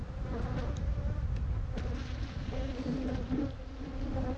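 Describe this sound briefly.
Honeybees buzzing at a worked hive.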